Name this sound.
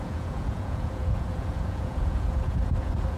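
wind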